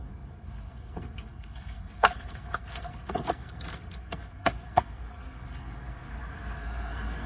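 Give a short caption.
Split firewood pieces knocking together as they are stacked into a wooden bundling rack.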